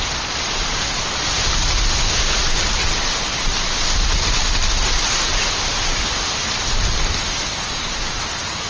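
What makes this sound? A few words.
wind in corn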